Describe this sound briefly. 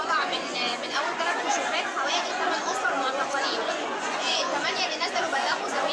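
Crowd chatter: many people talking over one another at once, a steady jumble of voices.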